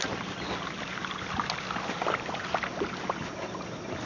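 Handling of a baitcasting rod and reel: one sharp click about a quarter second in, then soft scattered ticks over quiet surroundings.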